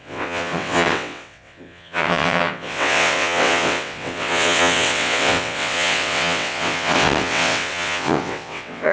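Tissue paper and a paper gift bag rustling and crinkling as the wrapped contents are pulled out, a steady crackling rustle from about two seconds in until just before the end.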